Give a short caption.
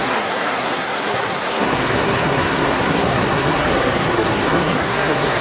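River rapids.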